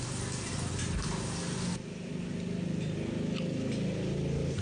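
A motor vehicle engine running steadily, swelling louder and then fading near the end, with a few faint crunchy clicks from chewing fried squid.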